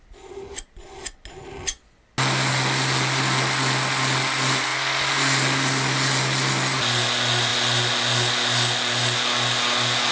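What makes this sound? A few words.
power tools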